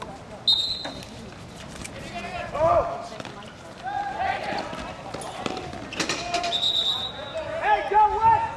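Roller hockey in play: players and spectators calling out, with sharp knocks of sticks and ball on the rink and boards. Two short, high whistle-like tones come about a second in and again around seven seconds.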